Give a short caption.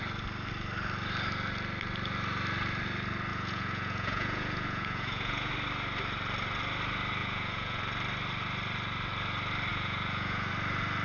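Cub Cadet XT1 lawn tractor's engine running steadily while its front blade pushes heavy snow.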